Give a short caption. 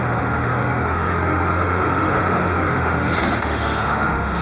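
Go-kart engine running under throttle from on board, its pitch dipping and rising again and again as the kart slows for corners and accelerates out.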